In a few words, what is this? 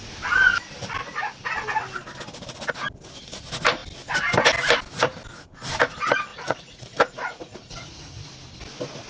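knife chopping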